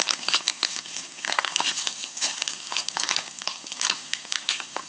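A 1980 Topps wax pack's waxed-paper wrapper and its baseball cards being handled, making irregular crinkling and crackling.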